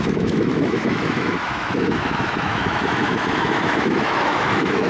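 Steady rushing noise of riding a bicycle along a road: wind buffeting the microphone over tyre and road rumble, heaviest in the low end, with no voices.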